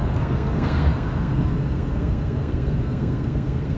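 School bus engine idling, a steady low rumble heard inside the cab, with a faint click about a third of a second in.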